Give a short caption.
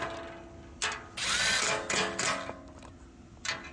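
Metabo HPT cordless impact driver on a low setting, running in several short bursts as it snugs down hex bolts, its motor winding up and down each time.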